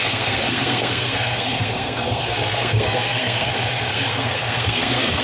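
Kitchen tap running steadily into a bowl of raw shrimp in the sink as they are rinsed, with one light knock about two and a half seconds in.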